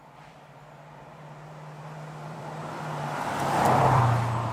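1968 Dodge Charger R/T's 440 cubic-inch V8 approaching and driving past. The engine note grows steadily louder, peaks as the car goes by about four seconds in, then drops slightly in pitch as it pulls away.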